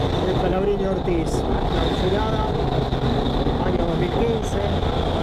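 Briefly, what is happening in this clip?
Belgrano Norte commuter train running at speed, heard from a coach window: a steady rumble of wheels on the rails and the rush of passing air.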